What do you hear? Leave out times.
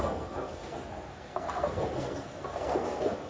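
Bowling alley din: a steady low rumble of balls rolling down the lanes.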